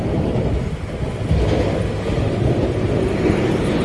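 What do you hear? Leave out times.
Vehicles driving on a snow-covered street. First a pickup truck drives past, its tyre noise sweeping down in pitch and fading.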